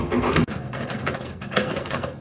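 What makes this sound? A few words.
workshop clatter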